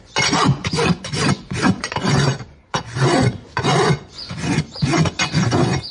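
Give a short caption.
A farrier's hoof rasp filed in rough back-and-forth strokes across a horse's hoof wall and nail clinches, finishing a newly nailed shoe.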